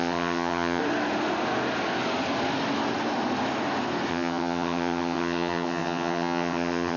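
BriscA F1 stock cars' V8 engines running at racing speed round the oval, a steady, dense engine noise from several cars at once with no let-up.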